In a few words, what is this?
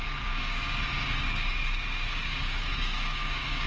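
car engine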